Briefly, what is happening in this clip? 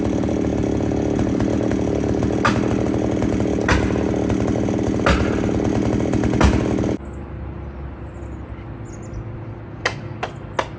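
Chainsaw cutting into a tree trunk under load.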